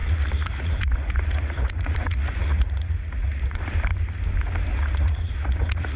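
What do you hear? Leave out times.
Windsurf board planing fast over choppy water: a steady rush of spray and hull slap under heavy wind buffeting on the microphone.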